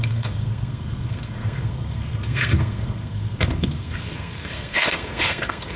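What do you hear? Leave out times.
Scattered clicks and short scraping clatters of hand work with tools and metal parts, over a steady low hum.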